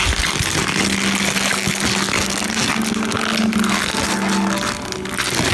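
Paper burger wrapper crinkling and rustling as the burger is handled, in a dense string of crackles.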